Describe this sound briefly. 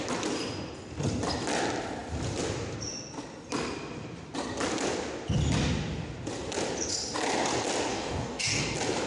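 Squash rally.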